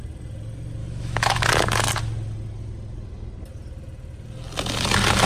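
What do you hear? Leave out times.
A car's engine running low and steady while its tyre crushes things. Three loud bursts come over it.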